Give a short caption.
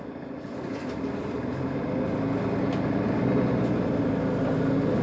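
Mercedes-Benz Citaro G C2 articulated city bus standing with its diesel engine idling in a steady hum.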